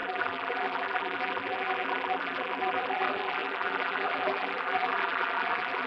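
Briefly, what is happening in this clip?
Drone's electric motors and propellers buzzing steadily in flight, heard from the camera on board.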